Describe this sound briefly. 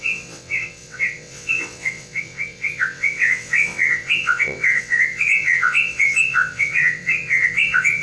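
Yellow-vented bulbul (trucukan) singing a long, rapid chattering 'goklikan' run of quick bubbling notes.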